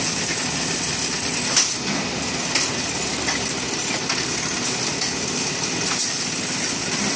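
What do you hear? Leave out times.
CNC rebar straightening and stirrup-bending machine running, drawing steel wire in off the coils, with a steady mechanical whir and strong hiss.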